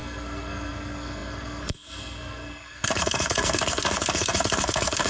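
Pneumatic trigger test rig cycling a drop-in AR-15 trigger: a fast, even run of sharp mechanical clicks starting about two and a half seconds in, as the air cylinder pulls the trigger and the hammer snaps, in an endurance test close to its 10,000-cycle end. Before it, a steady low hum and a single sharp click about one and a half seconds in.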